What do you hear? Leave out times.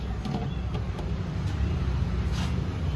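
Gas wok burner running with a steady low rumble under a steel wok of boiling liquid. Now and then metal ladles clink sharply against the wok.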